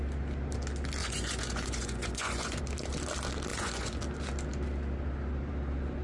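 Wrapper of a baseball card pack crinkling and tearing as it is ripped open by hand. The sound starts about half a second in and stops about four and a half seconds in.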